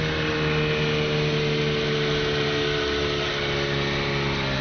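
A small boat's outboard motor running steadily under way, its pitch easing down slightly, over the rushing of the wake.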